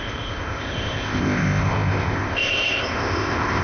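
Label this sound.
traffic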